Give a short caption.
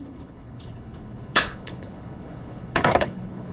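Metal tool striking a metal strengthening band being fitted onto the head of an ash hurl: a few separate sharp metallic taps.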